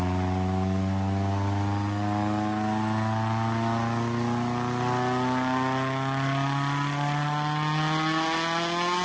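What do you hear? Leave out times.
Mitsubishi Lancer Evolution X's turbocharged four-cylinder engine at full throttle.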